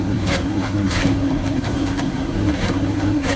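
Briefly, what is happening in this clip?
Electric stand mixer's motor running steadily, its dough hook kneading pizza dough in a stainless steel bowl, with scattered knocks and clicks throughout.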